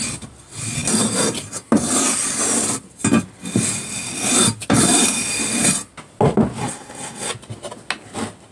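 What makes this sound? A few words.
sand rammer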